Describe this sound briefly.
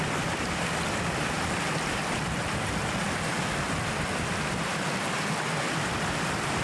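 Floodwater rushing steadily over and off the edge of a road, a loud continuous rush of shallow running water.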